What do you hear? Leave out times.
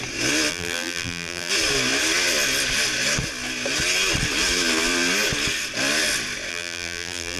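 KTM dirt bike engine revving up and down as the throttle is worked along a tight, rocky trail, with the clatter of the bike over stones, heard from a helmet-mounted camera.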